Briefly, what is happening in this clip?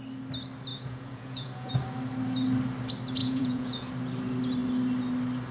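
A small flock of long-tailed tits calling.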